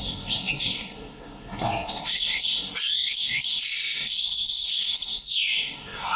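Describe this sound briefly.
Young Algerian goldfinch singing.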